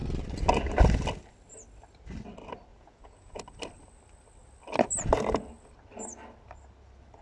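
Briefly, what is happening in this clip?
Squirrel scrabbling and knocking about close to the microphone.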